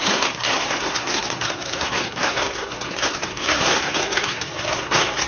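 Plastic fluorescent tube holders clicking and rattling against their sheet-metal mounting bar as they are handled and slid off by hand, a run of irregular small clicks with one louder click near the end.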